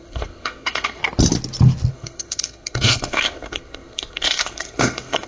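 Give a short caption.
Hands handling and opening a hard plastic card case: irregular small clicks, taps and scratchy scrapes.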